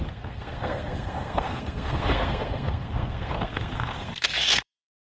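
Rumbling wind buffeting and rustling handling noise on an action camera's microphone, with a louder rustle just before the sound cuts out to dead silence nearly five seconds in.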